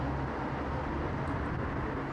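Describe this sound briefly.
Steady road-traffic noise.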